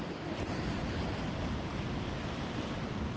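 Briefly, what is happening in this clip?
Sea swell breaking and washing onto a pebble shore. It swells gradually.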